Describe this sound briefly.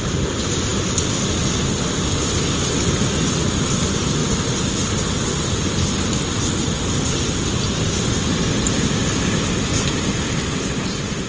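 Heavy hail pelting down on gravel and tarp-covered outdoor furniture: a dense, steady roar of stones striking, with scattered sharp ticks of single hailstones.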